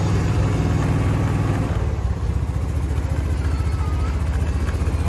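A vehicle engine running with a steady low hum, which turns into a rougher, less even rumble about one and a half seconds in.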